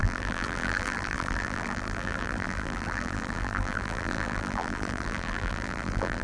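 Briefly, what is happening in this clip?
Steady wind and sea noise aboard an open fishing boat, with a faint low hum underneath and a few small knocks.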